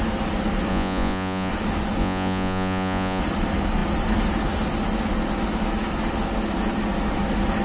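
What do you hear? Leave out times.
Bus engine running steadily at cruising speed, heard from inside the driver's cab as a constant low drone mixed with road and tyre noise.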